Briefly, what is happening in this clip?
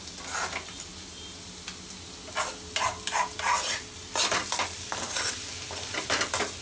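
Metal spatula scraping and stirring scrambled egg in a metal kadai, over a steady low sizzle of frying.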